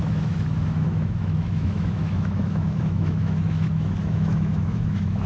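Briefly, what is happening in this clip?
Splashing as two swimmers dive into lake water and swim hard with churning strokes, over a steady low motor hum.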